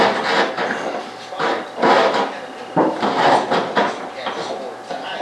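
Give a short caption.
Irregular scraping, rubbing and knocking of the stab post tube being worked back and forth in its hole in the fiberglass fuselage during a test fit.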